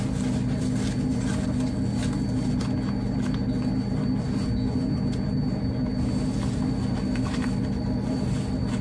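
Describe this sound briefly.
Steady low electrical or ventilation hum of a small room, with faint scattered crinkles and rustles of a paper towel being handled and rolled up.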